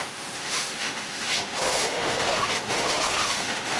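Shop towel wiping the inside of an engine cylinder bore with mineral spirits: a quick, uneven run of rubbing swishes, several strokes a second.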